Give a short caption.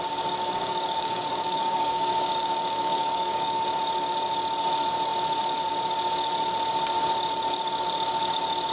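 Small CNC milling machine thread-milling a four-start worm gear under a jet of coolant: the spindle runs with a steady whine over the cutting noise.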